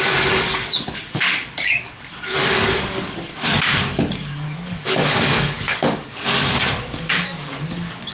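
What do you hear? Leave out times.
Hand screen printing of foam sandal soles: a hinged wooden screen frame knocks down onto the bench and is lifted again while ink is drawn across the screen.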